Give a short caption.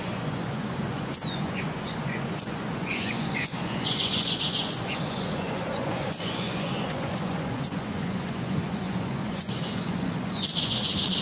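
Birds calling outdoors.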